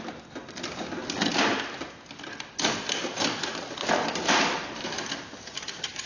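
Plastic back cover of a Canon inkjet printer being pried loose and lifted off: a run of plastic clicks and scrapes, the sharpest click about two and a half seconds in.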